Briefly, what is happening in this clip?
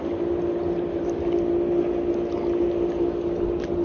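Steady hum of a boat motor out on the lake.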